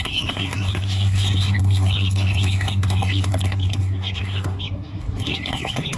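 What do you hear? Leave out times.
A small flock of young white king quail peeping and chirping with many short, high calls.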